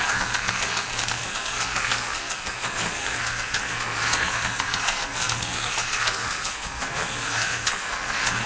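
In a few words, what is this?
slot car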